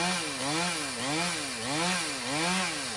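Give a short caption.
Gasoline chainsaw running hard.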